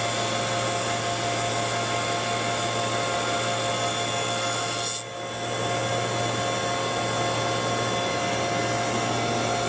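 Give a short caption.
Double-sided lamella edge-milling machine running steadily, its cutter-head motors whining as wooden bed-slat lamellas feed through and have both edges milled.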